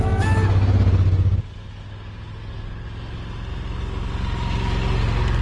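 Motorcycles riding past one after another on a dirt road. A louder, steady engine sound cuts off abruptly about one and a half seconds in. Then engine and tyre noise swells as a bike passes close and fades as it moves away.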